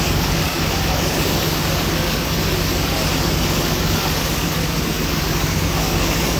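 Fishing boat's engine running steadily underway, a constant low drone, under an even hiss of rushing water and wind.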